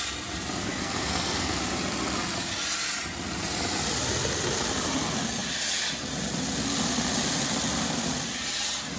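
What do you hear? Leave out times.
Concrete spraying rig shooting concrete onto a pool's rebar shell: a steady rushing machine-and-spray noise.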